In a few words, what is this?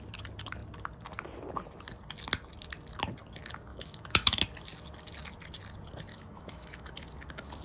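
dog chewing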